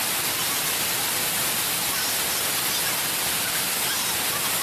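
Waterfall pouring over rocks close by: a loud, steady rush of white water.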